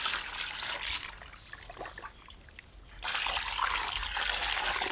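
Running water pouring into a metal pot of cut raw beef and splashing over the pieces as they are washed by hand. The pour is loud for about the first second and again from about three seconds in, quieter in between.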